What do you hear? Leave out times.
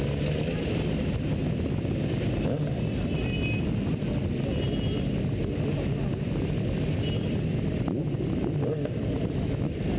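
Several motorcycle engines idling and ticking over at walking pace in a slow-moving group, with a steady low rumble.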